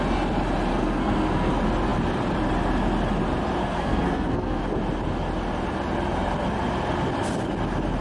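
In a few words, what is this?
diesel train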